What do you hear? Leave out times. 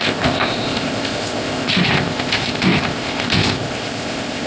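A few light clicks.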